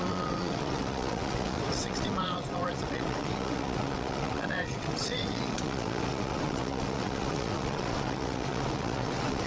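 Semi-truck cab at highway speed: steady engine and road noise, with a deep rumble underneath. A few short voice-like sounds break through briefly.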